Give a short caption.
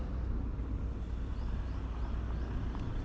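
A motor vehicle running and driving by at low speed.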